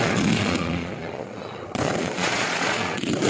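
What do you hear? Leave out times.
A fireworks barrage going off nonstop: dense crackling and popping from aerial shells and glittering crackle stars.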